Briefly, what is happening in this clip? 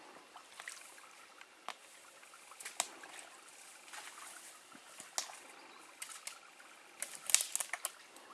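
Footsteps pushing through dry grass and forest undergrowth: irregular rustling and crackling of brush, with sharp twig snaps.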